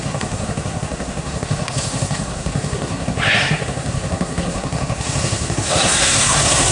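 Motorcycle engine idling with a steady, fast low pulse. A short higher-pitched sound comes about three and a half seconds in, and a hiss builds over the last two seconds.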